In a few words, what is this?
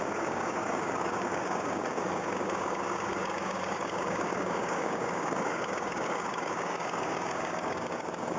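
aircraft engine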